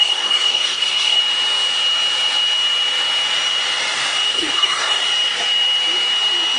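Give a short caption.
Hot-air brush (a blow-dry volumizing brush) running steadily. Its fan motor gives a constant high whine over the rush of blown air.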